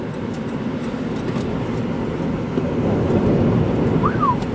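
Severe dust-storm wind buffeting a vehicle, heard from inside the cab as a steady low rumbling roar that swells in the second half. A brief squeak comes about four seconds in.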